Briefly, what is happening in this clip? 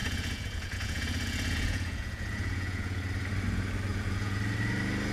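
ATV engine running while the quad rides over dirt trail, with low rumble underneath.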